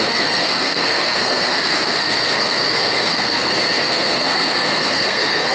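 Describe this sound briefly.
Steady chorus of insects, a continuous high trill with a fast pulse at the top, over an even background hiss.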